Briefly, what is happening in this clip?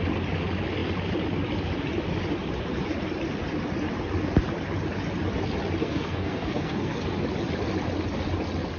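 Steady rushing of a flowing stream.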